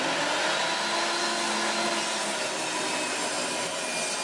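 A 909 255DBUL 10-inch sliding compound miter saw with a 15-amp motor, running under load as its blade cuts through a thick round wooden post. The sound is loud and steady throughout.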